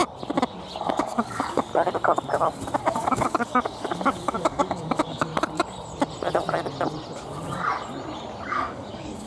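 Blue-fronted amazon parrot chattering at close range: short, broken, mumbling calls mixed with many sharp clicks, and two brief higher calls near the end.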